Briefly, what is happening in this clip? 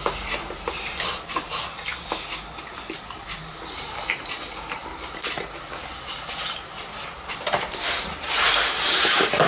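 Eating sounds: a metal fork clicking and scraping against a cardboard takeaway box as vegetables are picked up, with close-up chewing.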